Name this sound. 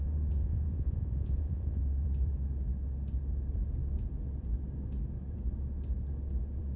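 car interior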